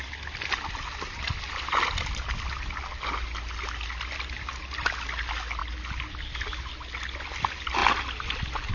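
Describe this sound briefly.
Fish leaping and flopping in shallow, muddy pond water, making many irregular splashes and slaps.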